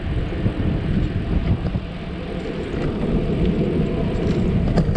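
Wind buffeting the microphone of a camera carried on a moving bicycle: a steady low rumble with irregular gusts. A few light clicks come near the end.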